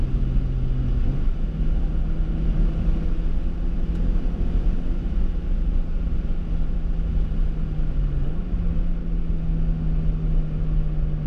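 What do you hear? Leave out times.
BMW E30 318i's four-cylinder engine with a sports exhaust running steadily at cruise, heard from inside the cabin over a constant low road rumble.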